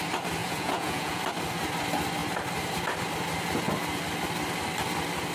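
Band sawmill machinery running steadily, with irregular sharp clicks and knocks over the running noise.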